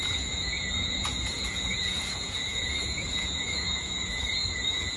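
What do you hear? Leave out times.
Steady insect chorus, a continuous high-pitched trill.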